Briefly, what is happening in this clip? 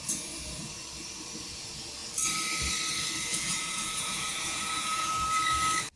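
Stepper motors of a home-built 5-axis 3D printer whining as its axes move.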